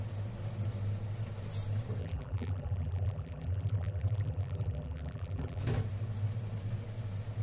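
Steady low hum from the kitchen, with a few brief soft scrapes and rustles as soaked rice is tipped from a bowl into a pot and spread by hand, about two seconds in and again near six seconds.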